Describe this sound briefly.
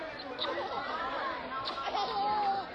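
A six-month-old baby laughing and squealing, with people chattering in the background.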